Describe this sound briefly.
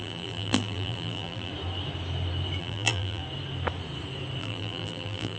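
A few sharp metallic clinks.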